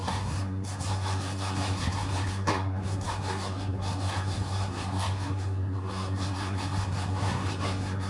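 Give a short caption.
Microfiber cloth rubbing back and forth over a carbon bicycle rim, wiping off leftover tubular-tape residue, over a steady low hum.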